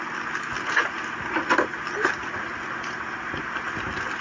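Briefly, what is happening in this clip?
Cardboard packing and plastic wrapping rustling, crinkling and knocking as a bagged 10-inch metal detector search coil is pulled out of its box.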